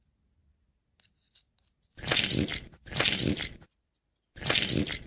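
Soft pink modelling clay squished and pressed by hand into a plastic mould, in four pushes of just under a second each, the first about one and a half seconds in.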